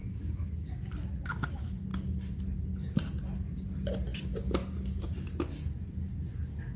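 A handful of light, scattered clicks of a metal spoon against a small glass jar as ground pepper is spooned in, over a steady low hum. The sound cuts out for a moment near the end.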